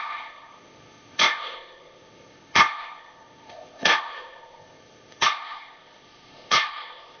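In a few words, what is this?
hammering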